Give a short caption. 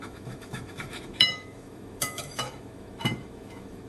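Clinks and knocks on a ceramic plate, with stretches of scraping and rubbing as a sugar-coated pancake is handled on it. A few of the knocks are sharp and stand out.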